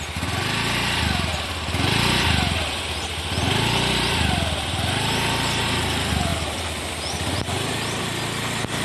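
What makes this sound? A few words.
scooter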